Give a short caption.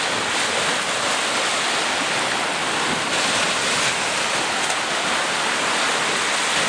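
Steady rushing noise like surf, swelling and easing slowly.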